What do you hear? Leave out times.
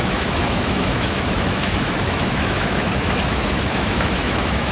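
Steady rain falling on the street and the leaves of a tree, an even hiss with scattered louder drop ticks.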